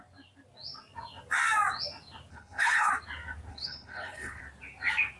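Birds calling outdoors: two loud calls about a second apart and a fainter one near the end, over scattered short high chirps from small birds.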